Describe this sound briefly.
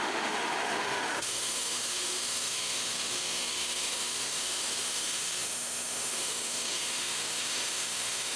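Hand-held gas torch hissing steadily as it preheats an aluminium intercooler end tank.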